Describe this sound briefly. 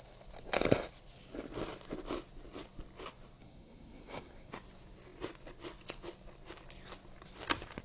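Ice coated in matcha powder being bitten and chewed.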